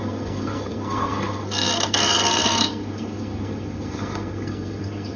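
Fluval Flex aquarium's built-in filter running: a faint steady low hum with water trickling and small drips and ticks. About two seconds in, a louder hissing rush lasts about a second.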